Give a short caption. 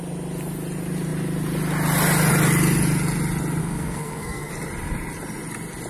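A small motorcycle passes close by and rides away.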